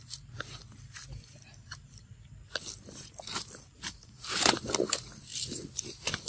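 A macaque biting and chewing a ripe yellow fruit close to the microphone: a run of short wet crunches and smacks, densest and loudest a little past halfway.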